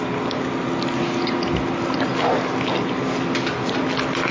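Close-up chewing of cooked cow-head meat, eaten by hand, with scattered small wet clicks and smacks over a faint steady hum.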